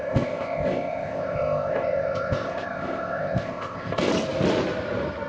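Federal Signal 2T22 dual-tone outdoor warning siren sounding the attack signal. It holds a steady two-note chord, then falls in pitch about three and a half seconds in, with an echoing neighbourhood reverb applied by convolution. Firework bangs and crackling sound over it, loudest as a dense burst of crackle about three and a half seconds in.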